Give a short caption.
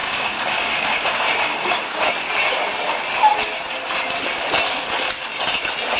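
Light footsteps and small scuffs and knocks of toddlers moving about on a paved courtyard, over a steady hiss.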